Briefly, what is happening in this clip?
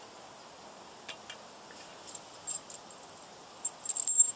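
Small metal clicks and clinks from steel hitch hardware being handled at a trailer hitch receiver, a few single ticks spaced out.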